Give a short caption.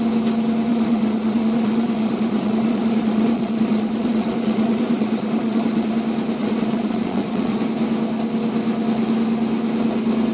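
1987 Ford F600 dump truck's 370 cubic-inch gasoline V8 running with a strong steady hum while the hydraulic dump box is lowered.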